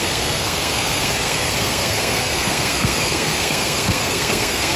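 Steady rushing of a waterfall, an even hiss of falling water, with a short pitched sound at the very start and a couple of faint knocks in the middle.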